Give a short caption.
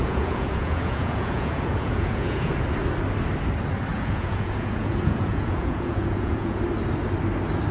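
A formation of display aircraft flying past, heard as a steady engine drone from the ground.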